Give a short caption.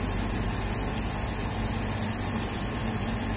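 Two smashed beef burger patties sizzling on a hot flat-top griddle, a steady hiss as they are left to sear and crisp on the underside.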